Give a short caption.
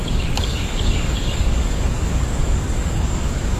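Hooked bass splashing at the water's surface in several short bursts as it is reeled to the boat and lifted aboard, over a steady low rumble.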